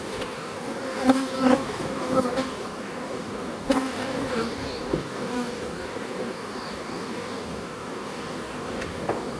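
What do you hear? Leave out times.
Honeybees buzzing steadily as they fly in numbers around an opened, disturbed hive.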